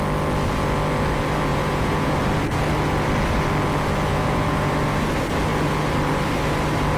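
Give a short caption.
Battery-electric motor and propeller of an FPV model plane running steadily in flight, heard from on board: a loud, constant drone with a steady low hum and a higher whine over rushing air.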